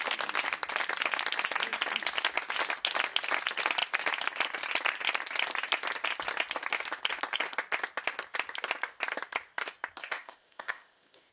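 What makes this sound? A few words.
applause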